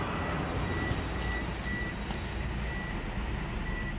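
A car's warning chime beeping steadily at a high pitch, about two short beeps a second, over a low steady rumble and hiss.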